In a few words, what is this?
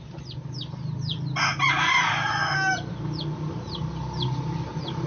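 rooster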